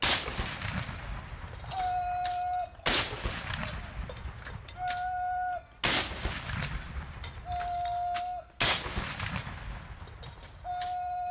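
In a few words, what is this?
artillery gun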